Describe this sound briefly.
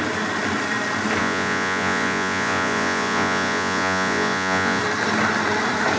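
Carbonless collating machine for continuous computer forms running steadily.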